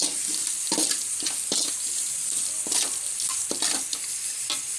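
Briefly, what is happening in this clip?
Metal spoon and a steel vessel scraping and knocking against a metal kadai while a thick onion-tomato masala is stirred, with the masala sizzling in the oil underneath.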